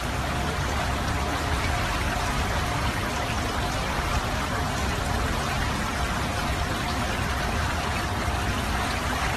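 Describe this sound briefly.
A steady, even rush of running water, unchanging throughout, with a faint constant high tone running through it.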